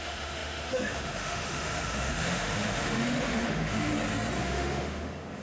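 A truck engine running and revving, beginning to fade out near the end.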